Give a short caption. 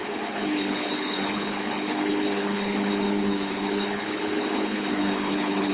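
Shark Powered Lift Away NV681UKT upright bagless vacuum switched on.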